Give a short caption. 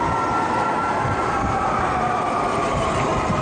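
Garden-scale model trains running on outdoor track: a steady whine that slowly shifts in pitch, with a few scattered clicks, over a constant background hiss.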